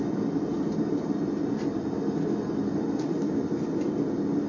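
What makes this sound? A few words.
machine drone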